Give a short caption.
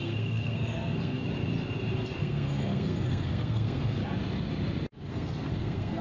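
Diesel trucks running at low speed as they creep past, with road traffic around.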